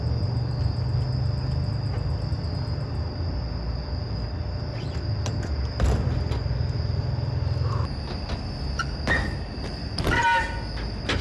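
A BMX bike comes down a skate ramp and lands with one sharp knock about five and a half seconds in. Under it runs a steady low rumble that stops about seven and a half seconds in, and a thin high steady tone runs throughout.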